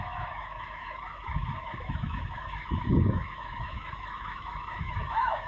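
Heavy diesel engine running, with a steady high whine over a low rumble that swells twice in the first half.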